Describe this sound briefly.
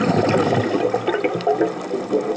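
Scuba regulator breathing underwater.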